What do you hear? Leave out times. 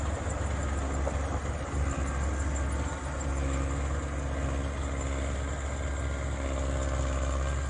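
Vishal Garuda combine harvester running steadily as it cuts and threshes rice.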